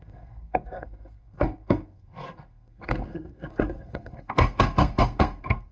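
Hard plastic toy figures clacking against each other and the tabletop as they are handled: scattered sharp clicks, then a quick run of about seven clacks about four and a half seconds in.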